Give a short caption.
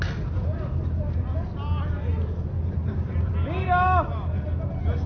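Softball players' distant shouts and chatter across the field over a steady low rumble.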